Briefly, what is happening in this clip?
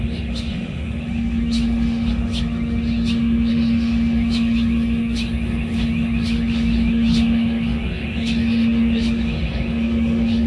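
Distant jet airliner taxiing.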